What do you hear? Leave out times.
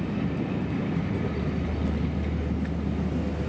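A rake of passenger coaches rolling past at a station, a steady rumble of wheels on rail with a low hum beneath that lasts throughout.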